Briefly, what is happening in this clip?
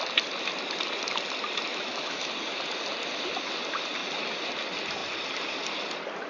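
River water running steadily.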